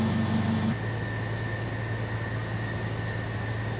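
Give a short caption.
Fire truck's diesel engine running steadily, a deep even hum.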